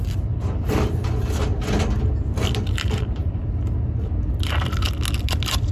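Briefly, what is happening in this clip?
Monitor lizard biting into a beef-filled eggshell: irregular crackling and crunching of the shell in its jaws, in scattered short clicks.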